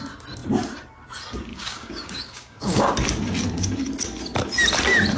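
A dog making short high whining sounds, with the sound growing busier and louder from about two and a half seconds in.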